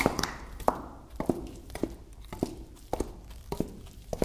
Vinag, tunnel cellar, Maribor - walking, with clogs